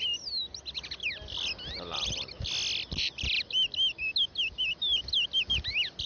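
Caged twa-twas (chestnut-bellied seed finches) singing: fast runs of quick chirped and swooping whistled notes, with sharp clicks mixed in.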